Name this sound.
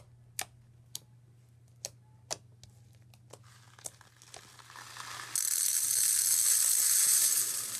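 slime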